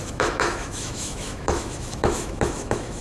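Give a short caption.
Chalk writing on a chalkboard: a run of short, sharp taps and scratches at irregular intervals as a few words are chalked up.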